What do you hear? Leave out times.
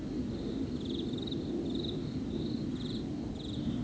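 Insects chirping: short, high, pulsed chirps coming irregularly, over a steady low rumble of room or background noise.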